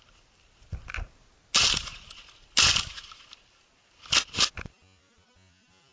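Akdaş 212 S shotgun fired twice, about a second apart, each shot a sharp blast that dies away quickly, followed later by two shorter, quieter sharp cracks.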